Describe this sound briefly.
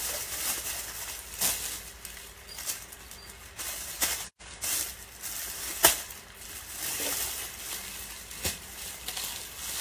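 Low room noise with scattered light clicks and taps from fingers working a smartphone on its stand.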